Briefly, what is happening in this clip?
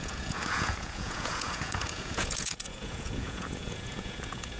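Freshly lit kindling fire of thin split wooden sticks crackling.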